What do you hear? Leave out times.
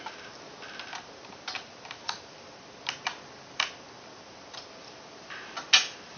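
Irregular light clicks and taps of a small screwdriver and hands working on a laptop's plastic screen bezel and hinge, about a dozen.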